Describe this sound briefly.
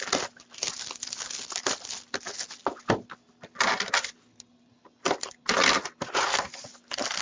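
A cardboard box of hockey cards being torn open and its foil-wrapped card packs crinkling as they are handled and pulled out, in a run of short, irregular tearing and rustling bursts.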